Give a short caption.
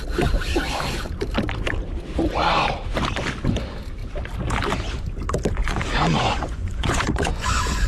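Sea water lapping and slapping against the hull of a drifting jet ski, with wind rumbling on the microphone and scattered small knocks.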